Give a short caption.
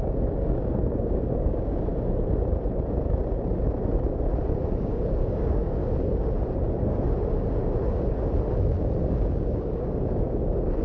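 Steady wind rush over the microphone at road speed, over the low, even drone of a Kawasaki Vulcan 900's V-twin engine cruising.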